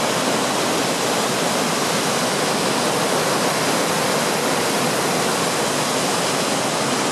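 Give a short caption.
Floodwater of a river in spate rushing and churning past the weir and footbridge, a loud, steady rush of water with no letup.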